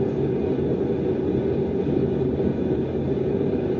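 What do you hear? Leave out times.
Gas forge burner running with a steady rushing noise.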